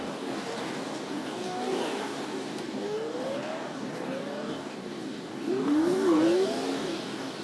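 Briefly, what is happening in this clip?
Engines running steadily.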